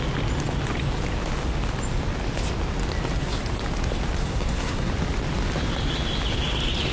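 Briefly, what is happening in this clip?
Forest ambience: a steady rustle of wind through leafy trees, with short chirps from birds or insects now and then.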